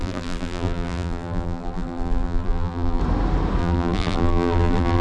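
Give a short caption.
A car approaching on a snow-covered street.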